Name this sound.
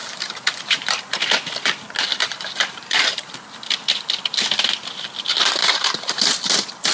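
ice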